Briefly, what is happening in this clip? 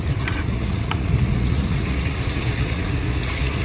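Kobelco excavator's diesel engine running steadily.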